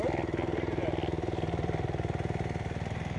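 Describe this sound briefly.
Dirt bike engine running steadily at low revs, with even, rapid firing pulses and no revving.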